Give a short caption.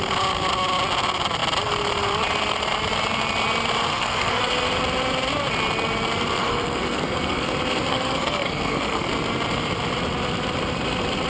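Kreidler Van Veen racing motorcycle's small two-stroke engine at full throttle on track.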